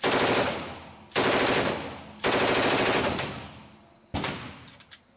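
A full-auto firearm fired indoors in four bursts about a second apart, each about half a second of rapid shots that ring off the range walls. Two shorter bursts follow, one about four and a half seconds in and one near the end.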